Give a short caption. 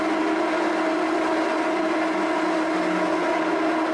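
Salish-class ferry's engines running steadily, a loud constant drone with a fixed humming pitch.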